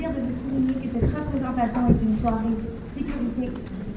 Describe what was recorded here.
equipment used: Ipod Nano with Belkin Interface, Entering the Theatre du Nouveau Monde for a presentation of Le Dragon Bleu by Robert Lepage